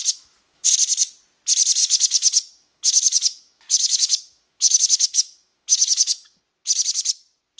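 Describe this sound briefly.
Baby green-cheeked conures, three to four weeks old, giving begging calls to be fed.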